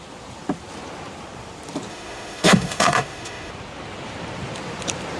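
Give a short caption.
Packing tape being peeled and ripped off a new air fryer oven.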